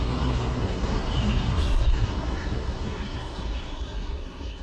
croatian tel and radio building
rubber bands in the wind in front of the Croatian radio, in the framework of UBU workshop